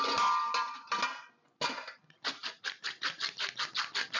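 Metal cookware clattering with a brief ringing, then a spoon scraping rapidly and evenly against a pot or bowl, about six strokes a second, as cooked macaroni is scooped and moved into a creamy sauce.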